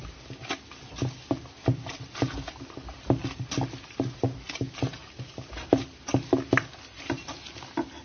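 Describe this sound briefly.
Wheat-flour bread dough with oil worked into it, kneaded by gloved hands in a stainless-steel bowl.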